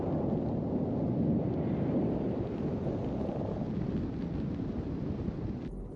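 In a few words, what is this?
wind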